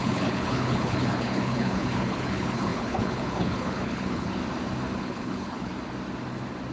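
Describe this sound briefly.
Southern Class 171 Turbostar diesel multiple unit moving along the platform.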